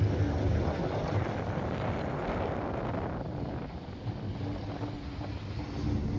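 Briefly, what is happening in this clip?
Fishing boat engines running steadily, with wind buffeting the microphone and water rushing past.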